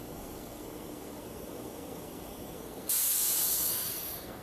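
A stationary SEPTA regional rail electric railcar humming steadily, then about three seconds in a sudden loud burst of compressed air hissing out of its pneumatic system, fading over a little more than a second.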